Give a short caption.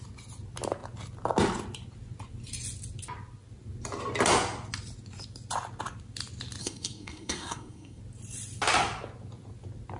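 Small plastic and tin containers being handled and opened, their lids and catches clicking and snapping, with scraping and rustling in between.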